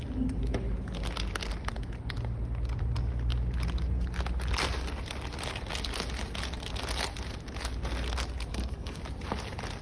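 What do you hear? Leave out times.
Packaging handled and opened by hand: irregular crinkling and rustling with sharp snaps and clicks.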